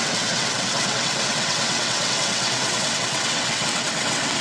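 Large crowd of spectators cheering steadily, a dense loud roar.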